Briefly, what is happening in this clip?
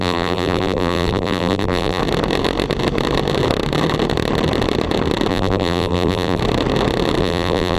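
Sport motorcycle ridden at speed: the engine's steady drone, its pitch stepping up and down with the throttle, under a constant rush of wind on the microphone that leaves the sound poor.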